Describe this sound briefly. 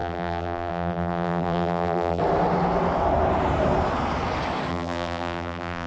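Engine drone of something passing by.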